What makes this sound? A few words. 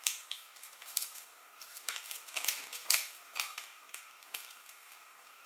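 paper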